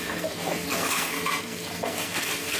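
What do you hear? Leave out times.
Kitchen utensils and dishes clinking and clattering as they are handled, a string of separate sharp clinks over a faint steady hum.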